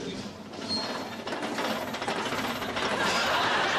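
A dense, rapid rattling clatter that grows louder over the last second.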